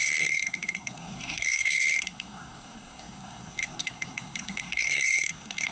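Small ice-fishing reel ratcheting in spurts as a hooked trout is played, several rapid buzzing runs of clicks separated by short pauses and single ticks.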